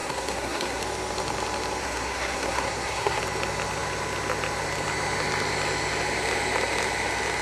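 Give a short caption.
Nespresso Vertuo coffee machine brewing: a steady mechanical whir as it spins the capsule centrifugally.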